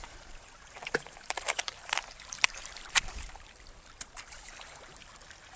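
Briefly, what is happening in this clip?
Scallop and cockle shells clacking and knocking together as they are handled and put into a plastic bucket.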